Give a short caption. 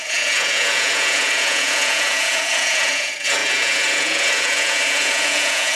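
Carbide hollowing cutter cutting the inside wall of a wooden hollow form spinning on a lathe.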